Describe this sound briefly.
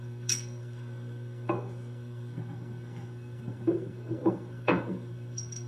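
Irregular metallic clinks and knocks of a steel lathe chuck being seated on its mounting plate and its bolts worked with an Allen wrench, over a steady low hum.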